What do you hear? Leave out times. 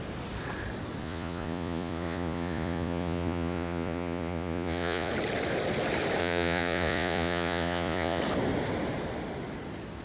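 Shallow ocean surf washing in and back over sand at the water's edge.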